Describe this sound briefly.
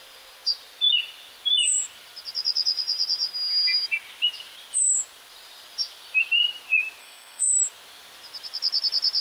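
Several birds singing and chirping.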